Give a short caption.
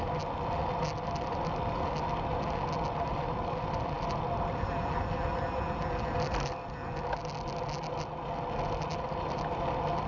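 Steady wind rush and tyre-on-asphalt road noise picked up by a handlebar-mounted camera on a moving road bike.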